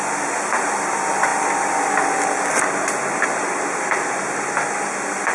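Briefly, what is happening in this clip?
Footsteps climbing outdoor steps.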